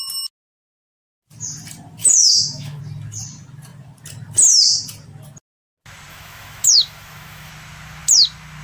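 Female white-eye (pleci) calling: a series of short, high notes, each sliding steeply down in pitch, spaced one to two seconds apart. Calls like these are played as a lure to prompt male white-eyes to sing.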